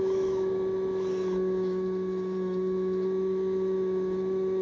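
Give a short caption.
Steady whine of the Multiplex EasyStar's electric pusher motor and propeller, heard from on board the plane, holding an even pitch under a light rush of air noise.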